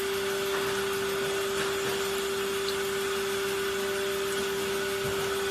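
Haijiang 530-ton injection molding machine running mid-cycle with the PET preform mold clamped shut: a loud, steady machine hum with one strong unchanging tone over a hiss.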